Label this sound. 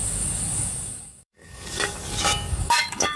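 kitchen utensils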